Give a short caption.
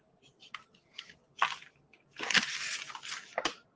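A sheet of paper rustling and scraping as it is slid and turned on a tabletop, in several short scratchy strokes.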